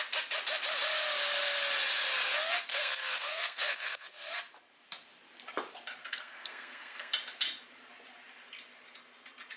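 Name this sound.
cordless drill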